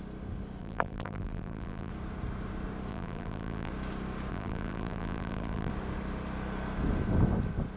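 A steady mechanical hum at a constant pitch, with a few faint clicks and a brief louder low rumble near the end.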